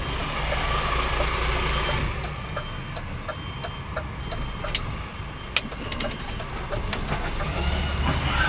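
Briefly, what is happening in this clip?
Truck's diesel engine running steadily while it reverses.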